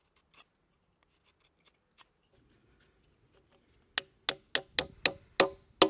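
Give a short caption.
A hammer driving a wooden dowel peg into a hole in a log.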